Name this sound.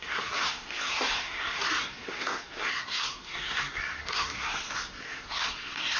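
footsteps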